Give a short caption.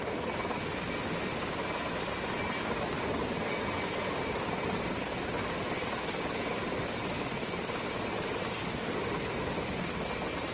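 Helicopter hovering low overhead while making a lift: a loud, steady rotor and engine noise with a constant high turbine whine.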